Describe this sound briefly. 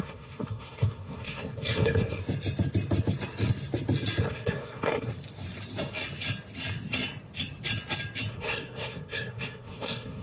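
Metal grating and a quick run of small clicks as fittings are worked off the rusty, grime-packed axle of a vintage 3-speed bicycle's rear hub by hand.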